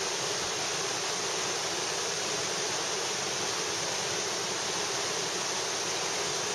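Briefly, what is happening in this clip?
Whitewater rapid: churning river water rushing loudly and steadily, with no breaks.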